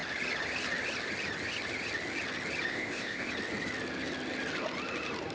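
Spinning reel cranked quickly to bring in a small hooked fish: a wavering gear whine that rises and falls about three times a second, slowing and dropping in pitch near the end. Wind rushes on the microphone throughout.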